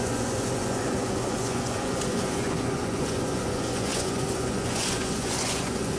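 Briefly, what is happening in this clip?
Insulation blowing machine running steadily, with insulation being blown through a hose into a house's wall cavities: a continuous mechanical drone with a held hum.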